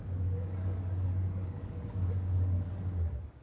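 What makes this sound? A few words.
outboard motor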